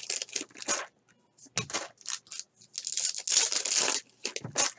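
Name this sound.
card pack wrapper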